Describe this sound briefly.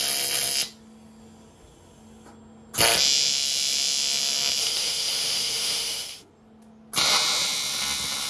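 AC TIG welding arc buzzing on an aluminium cylinder head.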